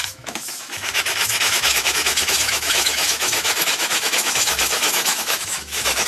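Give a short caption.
Pruning saw cutting through pink foam insulation board: a few separate scraping strokes.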